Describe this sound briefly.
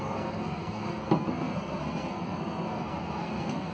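Interior noise of a Scania K280UB city bus heard from the passenger cabin: its Scania DC09 diesel engine and drivetrain run steadily under a low rumble.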